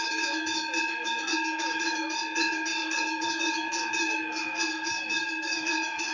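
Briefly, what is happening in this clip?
Petrol snowblower engine running steadily while it throws snow.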